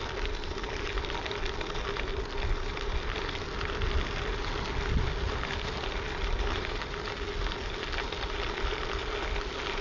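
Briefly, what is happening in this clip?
Tyres rolling over a gravel track with wind on the microphone, a continuous rough rushing noise with a steady low hum under it.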